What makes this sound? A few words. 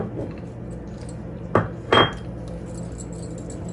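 frying pan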